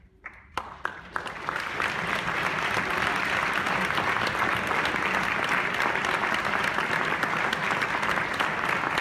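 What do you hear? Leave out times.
Audience applause.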